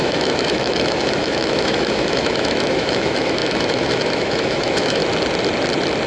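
Steady rush of wind and road noise on a camera mounted on a Buell 1125R motorcycle riding at a constant speed, with the bike's liquid-cooled V-twin running underneath without revving up or down.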